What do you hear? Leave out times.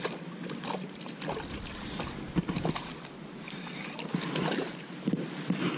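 A small hooked tailor splashing and thrashing at the water's surface as it is wound in on light spinning tackle, over wind on the microphone.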